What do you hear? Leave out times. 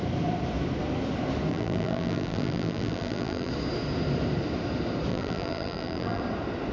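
Limited express electric train pulling out of the station.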